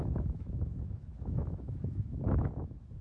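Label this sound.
wind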